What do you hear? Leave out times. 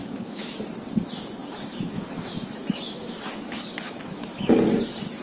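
Birds chirping repeatedly in the background, with small clicks and handling noises from objects and paper on a table.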